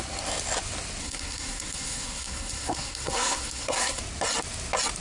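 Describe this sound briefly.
Mashed grilled eggplant sizzling in hot oil in a Lodge cast-iron skillet over a wood fire, while a wooden spatula stirs it and scrapes the pan bottom to keep it from sticking.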